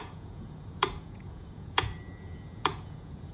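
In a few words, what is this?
ticking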